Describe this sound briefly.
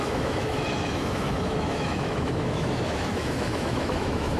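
Double-stack intermodal container freight train passing at close range: the steady, loud rolling noise of its car wheels on the rails.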